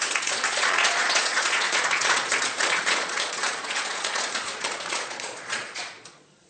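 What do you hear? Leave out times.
The last sung note of an a cappella choir dies away.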